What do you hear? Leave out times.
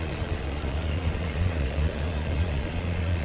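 Norfolk Southern freight train rolling past: a steady rumble of steel wheels on the rails.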